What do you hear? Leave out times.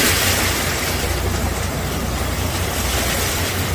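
Small sea waves washing in steadily, with wind rumbling on the microphone.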